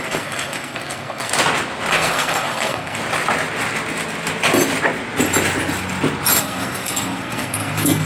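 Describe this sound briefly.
Clear plastic bags of treadmill parts being handled and crinkled.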